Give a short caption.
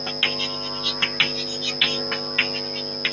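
Chalk tapping and clicking on a blackboard as words are written: about a dozen short sharp taps.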